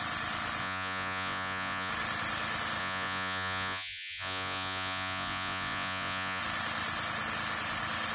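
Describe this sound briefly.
Airbrush blowing a steady stream of compressed air across wet alcohol ink, a continuous even hiss that starts abruptly just before and never lets up.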